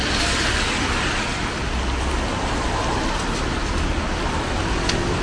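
Steady city street noise, mostly a low traffic rumble, with a brief click about five seconds in.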